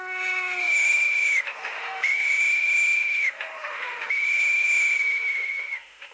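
A whistle blown in three long, steady, high-pitched blasts about two seconds apart.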